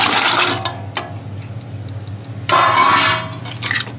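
Cleaned raw crabs tipped from a steel bowl into a steel pot of masala: their shells clatter and slide against the metal, with a second clatter and a brief metallic ring about three seconds in.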